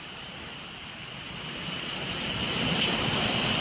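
Hurricane wind and heavy rain: a steady rushing hiss that builds louder over the first three seconds, with gusts rumbling on the microphone and a single sharp click about three seconds in.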